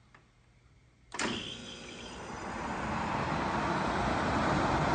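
A sharp click about a second in, the compressor's start relay as the converted dehumidifier is switched on. The unit then runs with a steady airy fan noise that builds over the next few seconds. Its Embraco-built Emerson Copeland compressor, charged with R152a, is hard to hear under it.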